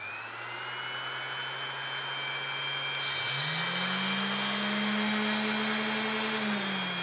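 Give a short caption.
Random orbit sanders running free in the air.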